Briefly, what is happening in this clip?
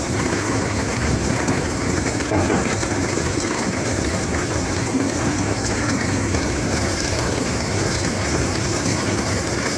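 Lentil dhal boiling hard in a shallow pan: a steady bubbling and popping.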